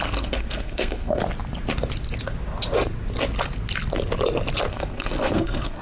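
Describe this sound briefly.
Close-miked mouth sounds of eating saucy black bean fire noodles: wet slurps of noodle strands, chewing and lip smacks in a steady stream of small clicks.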